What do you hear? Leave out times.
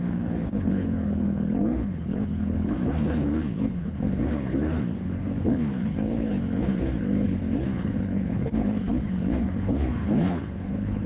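Dirt bike engine revving hard and easing off again and again as the bike is ridden over rough ground.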